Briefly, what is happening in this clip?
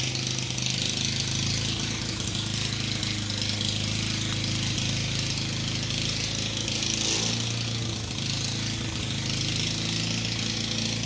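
An engine running steadily, its pitch shifting up and down now and then, with a steady hiss above it.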